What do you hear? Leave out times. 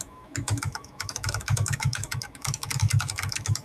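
Typing on a Riskeyboard 70 hall-effect keyboard with 3D-printed magnetic separation switches and multi-material PETG keycaps with 1.35 mm walls: a fast, continuous run of key clicks broken by a few short pauses.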